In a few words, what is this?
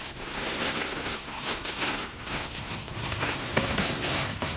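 dry grass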